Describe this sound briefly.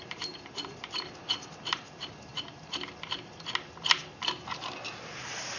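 Clutch spring compressor tool being unscrewed off a Harley Sportster clutch with a ratcheting handle.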